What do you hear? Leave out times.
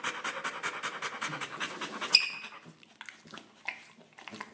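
A boxer dog panting fast and evenly with its mouth open and tongue out, worn out after a walk.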